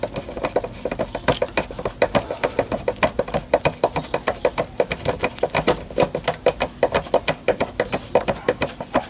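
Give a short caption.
A screwdriver turning screws into a pressure washer's plastic motor cover: a long, irregular run of small clicks and ticks.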